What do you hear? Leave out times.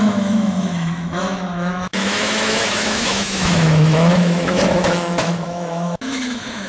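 Hillclimb race cars driven flat out one after another, their engines revving hard and dropping in pitch at each gear change or lift for a bend. The sound swells loud as each car passes and fades as it climbs away.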